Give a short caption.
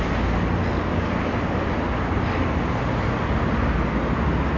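Steady road traffic: a continuous rush of passing vehicles, with the low hum of engines swelling and fading.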